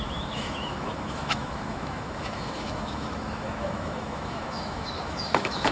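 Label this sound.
walkie-talkie handling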